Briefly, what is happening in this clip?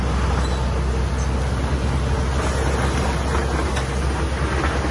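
Shantui crawler bulldozer's diesel engine running hard with a steady low drone, and scattered metallic clanks from the steel tracks and blade.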